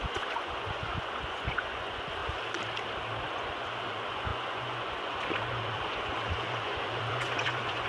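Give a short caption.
Steady rush of river water running over small rapids, heard from a kayak on the water, with a few faint clicks scattered through it.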